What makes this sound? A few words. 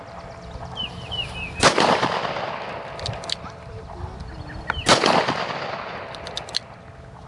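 revolver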